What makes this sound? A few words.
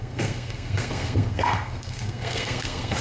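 air blower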